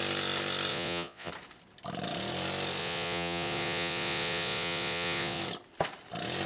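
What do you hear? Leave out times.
Pneumatic carving hammer driving a chisel into stone, a loud continuous buzzing chatter.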